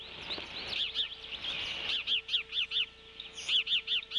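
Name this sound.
bald eagle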